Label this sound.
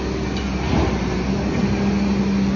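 lorry engine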